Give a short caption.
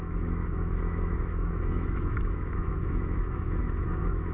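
Quad bike engine running steadily under way, recorded close up, with a few brief knocks through the ride.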